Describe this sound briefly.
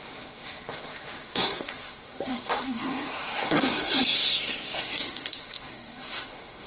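Small clicks, knocks and rattles of plastic cassette shell parts and tools being handled on a tabletop.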